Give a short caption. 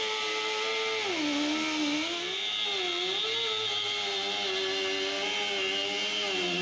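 Pneumatic cutoff wheel ('muffler cutter') whining as it cuts through a car's steel quarter panel, with a steady hiss above the whine.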